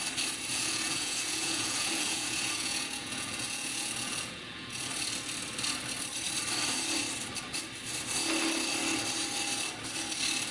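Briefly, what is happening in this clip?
A scraper cutting into a soft-wood spindle spinning on a wood lathe: a continuous scraping hiss as shavings come off, with a steady hum underneath.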